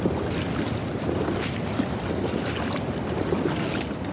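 Wading boots sloshing and splashing through shallow floodwater and sodden grass, over a steady rushing noise.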